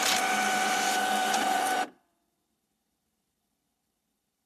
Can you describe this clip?
Sound effects > Objects / House appliances
Recording of the complete cycle of a Canon Pixma TS3720 all-in-one printer. To get this recording, the microphones were placed inside the edge of the printer. Then we set the printer off. Do not attempt this yourself without an expert assisting you, as I had a printers expert with me when setting this up.